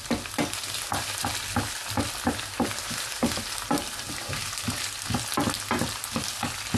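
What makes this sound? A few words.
frying food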